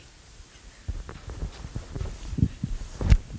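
A pause picked up by a handheld microphone: a short breath right at the start, then scattered soft thumps and clicks of handling and movement, with faint whispering.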